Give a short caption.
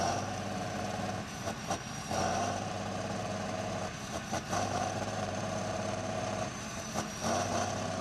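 Diesel engine of a six-wheel-drive Tatra trial truck working under load in a deep mud hole.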